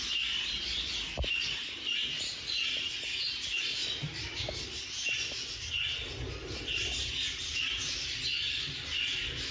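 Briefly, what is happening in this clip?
Budgerigars chattering, with a steady stream of quick chirps and warbles all the way through.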